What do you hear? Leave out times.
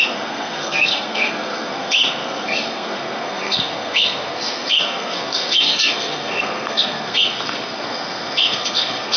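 Small songbirds chirping.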